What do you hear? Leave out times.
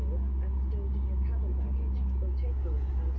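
Cabin noise inside a Boeing 737 MAX airliner: a steady low rumble with the murmur of passengers' voices underneath.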